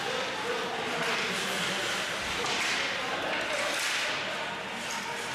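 Ice hockey play on a rink: skates scraping the ice, sticks clacking and the puck knocking, with spectators' voices shouting.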